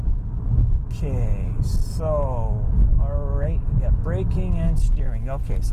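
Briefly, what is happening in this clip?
Steady low road and engine rumble inside an Infiniti G37's cabin while driving at moderate speed, the VQ-series V6 running under light load.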